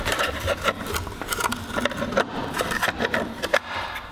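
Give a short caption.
Plastic rear cover of a Bosch alternator being fitted over the voltage regulator and its fasteners worked on by hand: continuous close-up scraping, rubbing and clicking of plastic against metal.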